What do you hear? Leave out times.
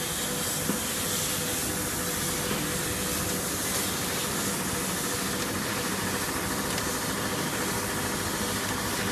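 Grinding machine for motorcycle disc brake pads running.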